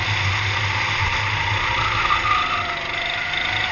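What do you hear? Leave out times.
Go-kart engine heard from on board, its revs rising and falling as the kart accelerates and lifts through the corners.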